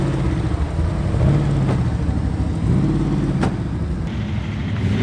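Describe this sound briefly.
LS V8 engine of a Mazda RX-7 race car revving, its pitch rising and falling as the car moves off.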